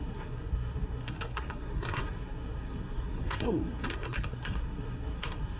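Computer keyboard keystrokes: sharp clicks in short irregular clusters of two to five presses, with pauses between them, over a steady low electrical hum.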